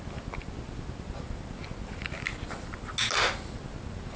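Small plastic clicks from a hot glue gun being worked over a radio controller's circuit board. A sharp double clack about three seconds in is the loudest sound.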